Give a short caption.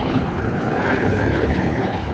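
Steady low engine rumble in the background, with a few metallic clinks as the aluminium crankcase halves of a motocarro engine are handled and fitted together.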